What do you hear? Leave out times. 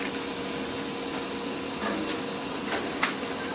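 Steady mechanical drone of a running motor, even in level, with a few faint voices and clicks over it.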